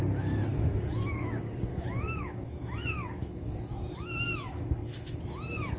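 Newborn kitten mewing: a run of about eight short, high cries, each rising and falling in pitch, roughly one a second, over a low steady background rumble.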